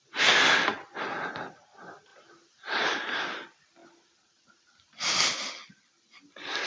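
A man laughing under his breath: five breathy, mostly unvoiced bursts of laughter, each about half a second long and a second or more apart.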